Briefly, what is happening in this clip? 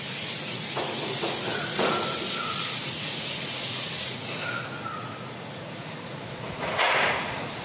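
Chalkboard being wiped with a duster.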